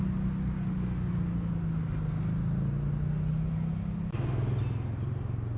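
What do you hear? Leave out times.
An engine running steadily.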